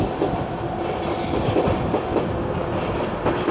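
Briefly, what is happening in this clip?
A JR 103-series four-car electric train running past a level crossing.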